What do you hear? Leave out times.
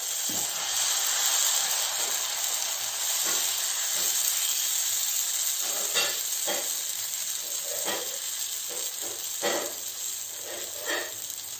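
Dosa batter sizzling on a hot dosa tawa as a steel ladle spreads it in circles.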